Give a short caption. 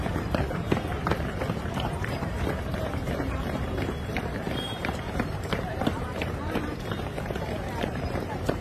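Many boots of a column of police jogging on a paved road, with quick, overlapping footfalls. Voices are mixed in.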